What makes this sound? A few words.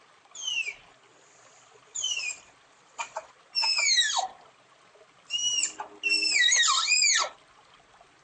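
tapir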